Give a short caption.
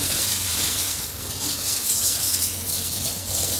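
Airless paint sprayer spraying from its gun.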